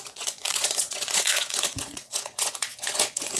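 Foil Pokémon booster pack wrapper crinkling and crackling in the hands as it is worked open. It is a rapid, irregular run of crackles, busiest near the end.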